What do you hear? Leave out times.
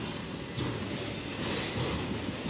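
Autorack freight cars rolling steadily past close by: a continuous rumble of steel wheels on the rails with scattered sharp clicks as the wheels pass.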